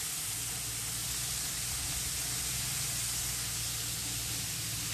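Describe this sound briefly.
Chicken tenders and a cast-iron skillet of green beans and peppers sizzling steadily on a gas grill, with a low rumble underneath.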